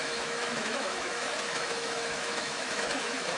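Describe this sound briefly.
Wet/dry shop vacuum running steadily with a constant motor whine as it sucks floodwater off a soaked floor.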